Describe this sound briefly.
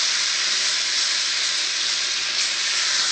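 Cubed pork and onions in chili paste sizzling steadily in an enameled cast-iron pot as they are stirred with a spatula.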